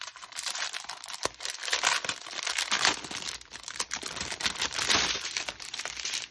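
Plastic packaging crinkling and rustling on and off as a diamond painting kit's small plastic bags of drills are handled.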